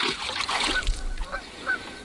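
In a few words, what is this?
goose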